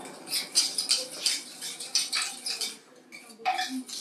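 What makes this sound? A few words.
brush in jar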